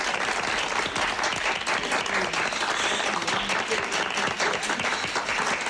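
Audience applauding, a dense steady clapping that runs on without a break.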